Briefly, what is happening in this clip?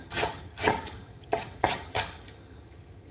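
Chef's knife dicing an onion on a wooden chopping board.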